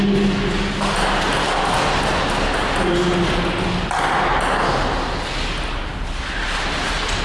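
Table tennis ball being hit back and forth in a rally, with short sharp ticks of ball on paddle and table at irregular intervals.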